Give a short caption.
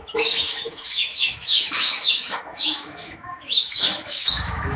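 House sparrows chirping: short, sharp chirps one after another, some in quick runs.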